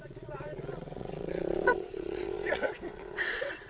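A motorcycle engine running, its pitch rising a little and then easing off.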